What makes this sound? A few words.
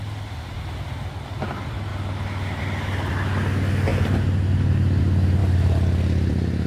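engine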